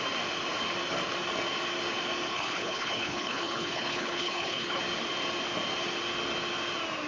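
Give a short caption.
Electric hand mixer running steadily at one speed, its beaters whisking eggs and sugar in a stainless steel bowl.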